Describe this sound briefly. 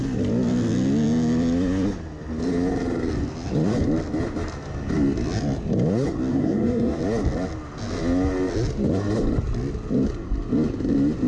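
Yamaha YZ250X two-stroke dirt bike engine under way, revving up and dropping back over and over as the rider works the throttle and shifts through the gears.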